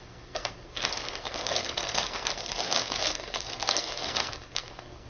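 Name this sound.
plastic bag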